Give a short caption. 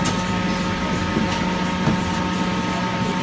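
Steady machine hum of bakery kitchen equipment: a low drone with a few steady higher tones over it, unchanging throughout.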